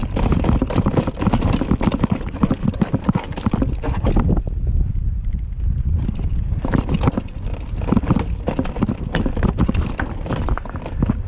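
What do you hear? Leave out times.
Mountain bike descending a rough downhill trail.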